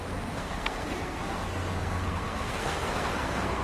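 Bombardier CL-215T/415 water bomber's turboprop engines droning steadily as it flies past at low altitude, a low hum under a broad rushing sound that grows a little louder near the end.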